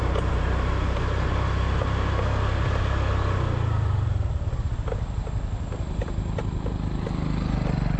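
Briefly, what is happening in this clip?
Small motorcycle engine running steadily under way, with many small knocks and rattles as it rides over a rough dirt track.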